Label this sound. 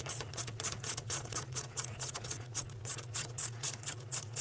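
ratchet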